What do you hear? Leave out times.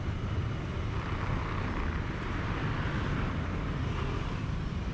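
Street traffic with a passenger jeepney's diesel engine running close by, a steady low rumble, and people's voices in the background.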